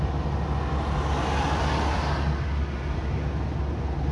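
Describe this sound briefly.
Car driving at speed on a dual carriageway, heard from inside the cabin: a steady low drone of engine and tyre noise.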